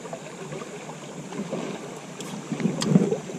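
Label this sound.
water lapping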